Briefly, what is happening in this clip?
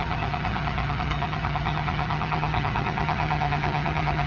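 Brick extrusion press driven by its 24 HP diesel engine, running steadily with a fast, even engine beat.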